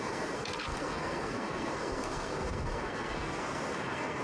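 Steady rush of water from a rocky waterfall cascade, with wind on the microphone. A few faint clicks about a second in and a low thump just past halfway.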